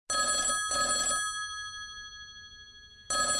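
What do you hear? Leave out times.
Analog telephone bell ringtone.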